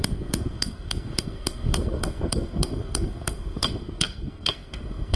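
Steel claw hammer tapping a Kryptonite Stronghold ground anchor's metal sleeve down into a drilled hole in concrete: a steady run of sharp metal-on-metal strikes, about three or four a second, some ringing, stopping shortly before the end.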